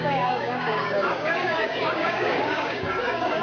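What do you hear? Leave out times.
Many people talking at once in a large, echoing dining hall: a steady babble of overlapping voices with no one voice standing out.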